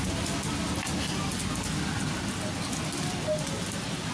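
Kitchen knife cutting limes on a wooden cutting board: one sharp tap of the blade on the board about a second in, then faint small clicks.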